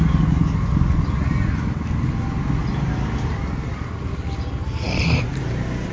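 Motorbike engine running low and fading as it moves away, over street noise. About five seconds in there is a brief higher-pitched sound.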